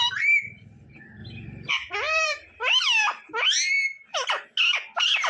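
Male rose-ringed (Indian ringneck) parakeet giving a run of high, squeaky chattering calls that swoop up and down in pitch, with a pause of about a second near the start.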